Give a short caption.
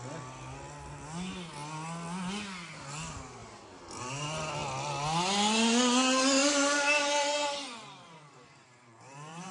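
FG Marder RC buggy's 25 cc two-stroke petrol engine revving up and dropping back again and again as the buggy is driven.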